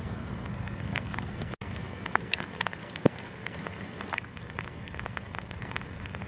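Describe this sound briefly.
Freezing rain falling on ice-glazed brush and grass: a steady patter dotted with many small sharp ticks of drops striking iced twigs.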